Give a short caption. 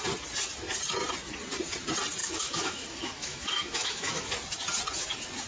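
Close-up crunching and chewing of raw red chillies: many crisp, irregular crunches and mouth sounds as the fresh pods are bitten and chewed, with an occasional low knock.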